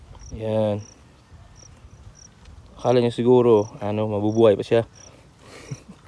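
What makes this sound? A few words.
voice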